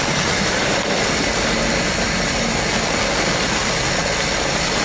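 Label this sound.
room tone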